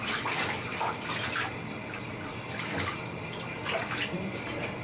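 Water splashing and sloshing in a bathtub as a toddler is bathed, with several sharper splashes scattered through it.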